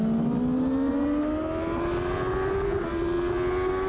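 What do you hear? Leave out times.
Sports motorcycle's engine and exhaust at speed on track, close to the exhaust can.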